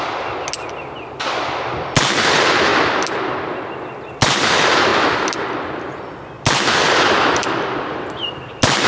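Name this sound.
revolver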